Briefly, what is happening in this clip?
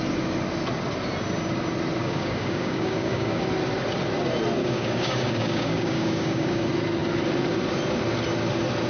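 Case IH JX100 tractor engine running steadily, heard from inside the cab.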